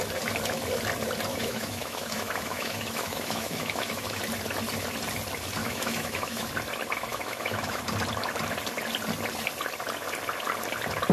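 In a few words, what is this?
frying food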